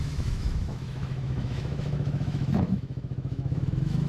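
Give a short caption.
An engine running with a steady low hum, with a few sharp knocks now and then.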